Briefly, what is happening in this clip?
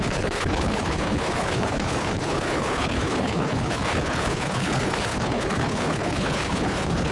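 Strong wind blowing across the microphone: a loud, unbroken rumble with no let-up.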